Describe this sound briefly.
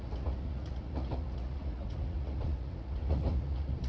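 Isumi Railway 200-series diesel railcar running, heard inside the car: a steady engine drone under irregular clacks of the wheels over rail joints.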